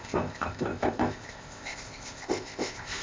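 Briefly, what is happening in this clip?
Wooden spatula scraping and knocking against an iron tawa, working under the edge of a cooking thalipeeth to loosen it before flipping.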